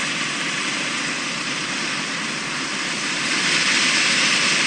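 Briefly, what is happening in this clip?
Wind gusting through spruce trees and dry grass.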